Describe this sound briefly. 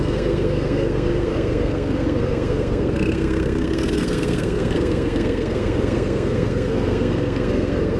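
A mini bike's 196cc single-cylinder engine running steadily while the bike rides along, heard from the handlebars.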